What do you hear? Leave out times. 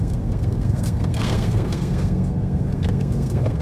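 Off-road 4x4's engine running steadily under load, heard from inside the cab as it drives through deep snow.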